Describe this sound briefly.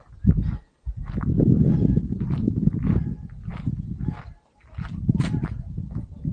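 Wind buffeting the microphone in gusts.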